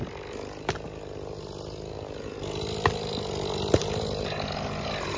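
Sharp knocks and cracks as the charred remains of a burned tree stump are kicked and pieces are broken off by hand: four separate hits, the loudest about three and a half seconds in. Under them runs a steady motor-like hum that gets a little louder about halfway through.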